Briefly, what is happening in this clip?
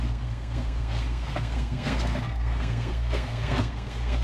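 Fishing boat's motor running with a steady low drone.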